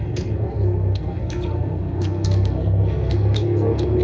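Close-up eating sounds: fingers squishing and mixing biryani rice, with chewing and lip smacks, heard as a string of short, irregular wet clicks over a steady low hum.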